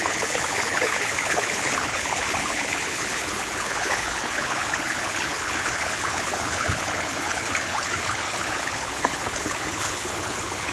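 Shallow water from a very small waterfall running and trickling over flat rocks, a steady, even rush with faint splashes.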